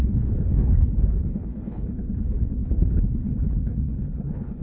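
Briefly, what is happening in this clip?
A boat's motor running steadily at trolling speed, with wind buffeting the microphone.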